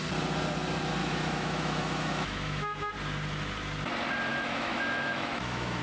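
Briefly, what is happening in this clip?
Boatyard travel lift's engine and hydraulic winches running as it lifts a boat in its slings, the engine note stepping to a new pitch several times as the load and speed change.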